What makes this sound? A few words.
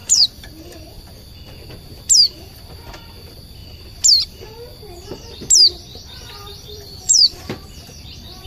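white-eye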